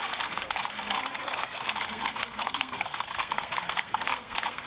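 Hooves of many horses clip-clopping in a dense, irregular clatter of strikes.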